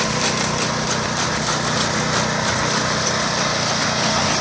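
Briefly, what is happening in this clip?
Iseki PP4 riding rice transplanter's small engine running steadily.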